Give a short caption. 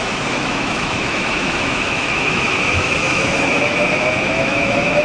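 JR East E235 series Yamanote Line electric train pulling away from the platform. A steady high whine strengthens.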